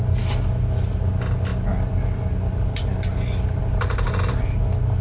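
A steady low mechanical hum throughout, with a metal spoon clinking and scraping in a metal pot. There is a quick run of clinks a little past three and a half seconds in.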